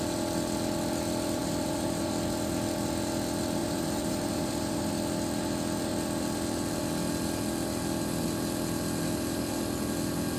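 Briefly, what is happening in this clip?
Engine of a truck-mounted boom lift running steadily, a constant hum with several pitched tones, driving the boom as the bucket is repositioned.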